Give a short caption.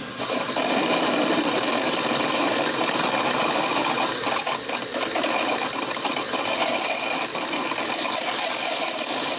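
Lathe drilling a steel workpiece with a large twist drill.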